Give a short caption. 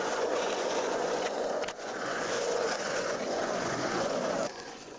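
Skateboard wheels rolling on asphalt.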